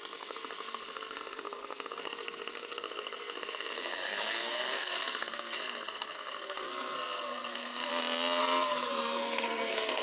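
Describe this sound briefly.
Small two-stroke kids' dirt bike engine revving up and down over and over as it is ridden around.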